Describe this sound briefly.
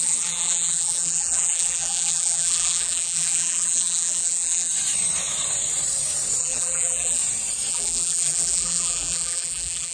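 Capsule Plarail wind-up toy trains running on plastic track: a steady, high whirring of the small clockwork motor and gears, with the rattle of the wheels on the track.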